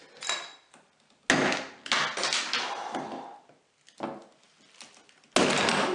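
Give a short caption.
Hand tools clattering and scraping on the faucet and tub deck while prying at a stuck faucet cartridge.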